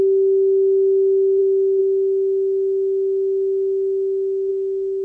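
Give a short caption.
Crystal singing bowl in G ringing out as one nearly pure, steady tone that slowly fades.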